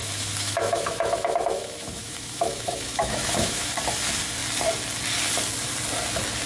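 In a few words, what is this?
stirring pan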